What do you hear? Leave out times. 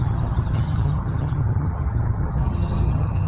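Songbirds chirping.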